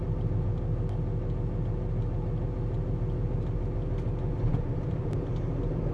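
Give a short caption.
Tractor engine running steadily while driving, heard from inside the cab.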